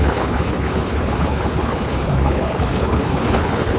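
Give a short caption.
Heavy traffic labouring up a steep mountain hairpin: a bus's and trucks' engines running under load, with a horn sounding.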